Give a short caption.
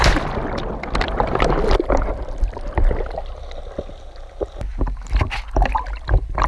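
Sea water splashing, sloshing and gurgling around a camera at the surface and just under it, with many irregular sharp splashes and knocks.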